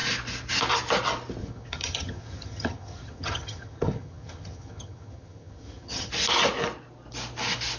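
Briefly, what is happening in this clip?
Kitchen knife cutting raw peeled pumpkin into chunks on a wooden cutting board: irregular slicing strokes through the firm flesh, with the blade scraping and knocking on the board.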